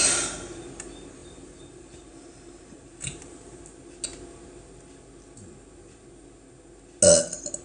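A woman gulping in air with a sharp inhale to force a burp. A quiet stretch with a couple of faint clicks follows, and near the end comes a brief, loud throat sound as she tries to bring the air back up, though it won't come out.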